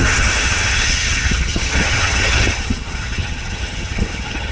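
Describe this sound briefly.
Steady hissing scrape of a rider sliding over packed snow.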